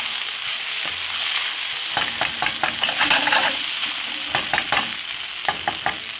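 Vegetable fried rice sizzling with a steady hiss in a hot non-stick wok. From about two seconds in, a wooden spoon stirring and tossing it scrapes and knocks against the pan in quick clusters of clicks.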